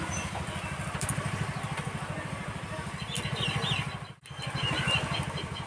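A small engine chugging in the background with a fast, even low pulse, with a few bird chirps in the second half. The sound cuts out for a moment about two-thirds of the way through.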